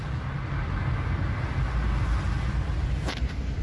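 Steady road-vehicle noise: a low rumble of traffic and tyres with no distinct engine note, swelling slightly midway. A single sharp click a little after three seconds in.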